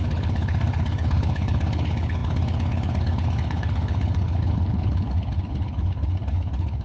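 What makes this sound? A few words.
aircraft engine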